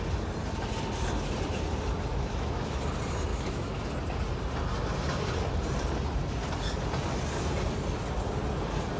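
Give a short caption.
Freight train cars rolling through a grade crossing.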